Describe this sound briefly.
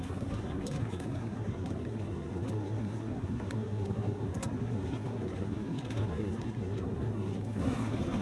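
Car driving on a gravel road, heard from inside the cabin: steady low road and engine noise, with scattered clicks and knocks from the tyres on the loose gravel.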